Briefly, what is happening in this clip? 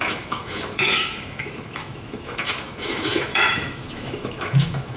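A fork scraping and clinking against a plate while food is scooped up, with several sharp clinks.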